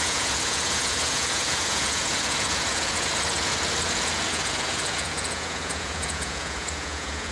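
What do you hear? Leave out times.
A row of vintage Zetor diesel tractors running together. They are revved loud.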